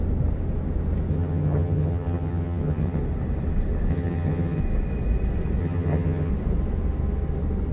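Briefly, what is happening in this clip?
A car driving, heard from inside the cabin: a steady low rumble of engine and tyre noise.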